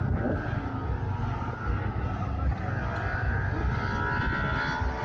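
Steady outdoor rumble of a busy show ground, with an engine running somewhere in the distance and faint voices.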